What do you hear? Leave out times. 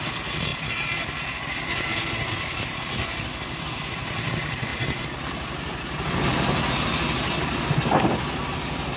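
Homemade bandsaw sawmill running, its band blade ripping acacia wood with a steady mechanical drone.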